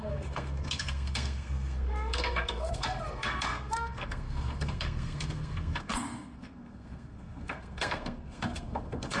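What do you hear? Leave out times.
Hand socket ratchet clicking in quick runs as a nut on a UTV's lower suspension arm is turned.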